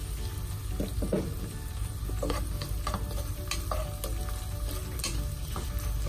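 Ground chicken, onion and tomato sizzling in a pan while a spatula stirs and scrapes through them, with scattered scrapes and knocks against the pan, the sharpest about a second in and near the end.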